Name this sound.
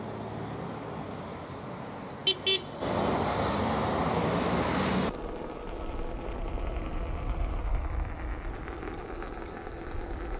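traffic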